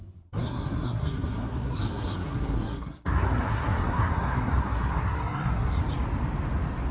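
Small birds chirping in short calls over a steady outdoor rush of background noise. The noise changes abruptly twice, where the footage cuts between clips, and is loudest and fullest in the second half.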